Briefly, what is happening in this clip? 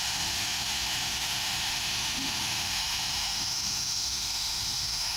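Electric 5-in-1 epilator running steadily, its rotating tweezer head whirring as it is glided over a hairy leg.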